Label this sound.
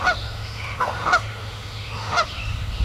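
goose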